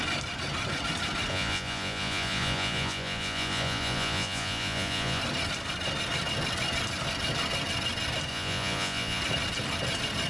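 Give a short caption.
Old lathe running steadily, turning a hit-and-miss engine piston, with a constant machine hum and a steady high whine.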